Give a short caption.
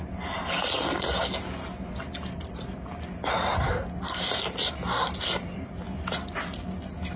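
Close-up eating of chili-oil wontons: wet chewing and lip-smacking, with a few longer, louder slurps.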